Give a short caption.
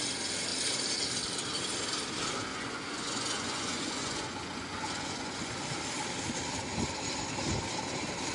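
Engine of a tracked rice-hauling cart running steadily under way, mixed with the rasping, rattling noise of its crawler tracks running over rice stubble.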